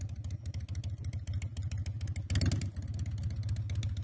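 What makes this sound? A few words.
motorcycle engine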